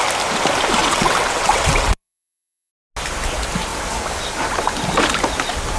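River water splashing and dripping around a bamboo raft as a pole works the water and a fishing net is hauled out, with many small irregular splashes and drips. The sound cuts out completely for about a second partway through.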